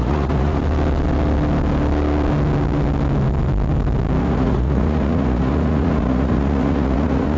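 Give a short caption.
Katech-built V8 of a C6 Corvette Z06 race car, heard from inside the cockpit, running hard on track.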